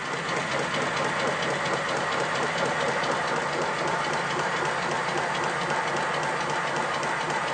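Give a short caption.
5-inch gauge model of the locomotive Lion running on a rolling road on compressed air: quick, even exhaust beats from the cylinders with mechanical clatter from the motion.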